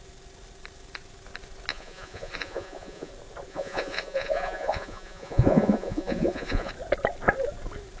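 Muffled underwater sound picked up by a sports camera in its waterproof case: scattered sharp clicks and knocks over a faint steady hum, with a louder gurgling rush of water about five seconds in.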